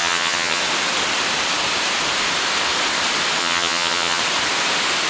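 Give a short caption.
Mountain waterfall falling over a rock ledge onto a bed of stones: a loud, steady rush of water.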